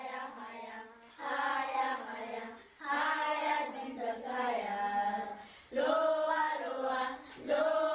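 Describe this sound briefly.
A group of children singing a hymn together, clapping along.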